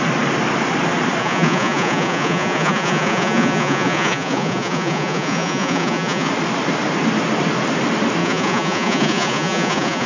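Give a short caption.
Steady hiss of water spraying from nozzles onto cucumbers on a conveyor washer, mixed with the packing line's machinery running.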